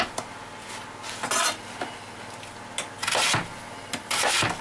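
Kitchen knife cutting potatoes into large chunks on a plastic chopping board: several irregular knocks as the blade goes through and meets the board.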